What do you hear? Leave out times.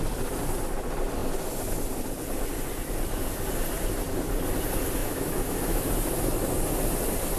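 Automatic car wash machine heard from inside the car's cabin: water spray and machinery running against the body and windows in a steady loud wash.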